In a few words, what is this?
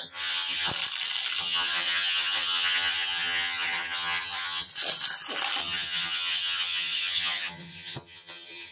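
frying oil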